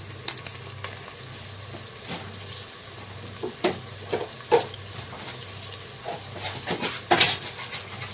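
Sliced onions sizzling in hot oil and butter in a multicooker bowl: a steady frying hiss with scattered crackles and pops.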